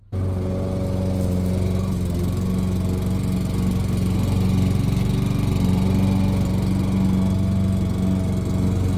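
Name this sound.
lawn mower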